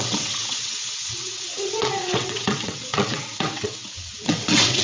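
Sliced onions sizzling as they fry in hot ghee in a large metal pot, with scattered sharp clicks and scrapes of a steel spoon against the pot. The clicks and the hiss grow louder near the end as the onions are stirred.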